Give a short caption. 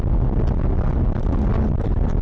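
BMW 120d's four-cylinder turbodiesel engine heard from inside the cabin on track.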